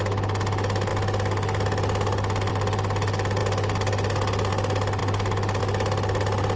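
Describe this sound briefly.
Cine film projector running steadily, a continuous mechanical sound from its motor and film mechanism over a strong low hum.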